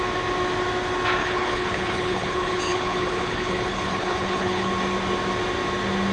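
Steady whir of running fans with a constant hum underneath, and a faint click about a second in.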